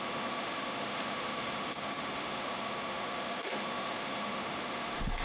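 Concrete mixer truck running with a steady hum, with a couple of light clicks; a deeper rumble joins near the end.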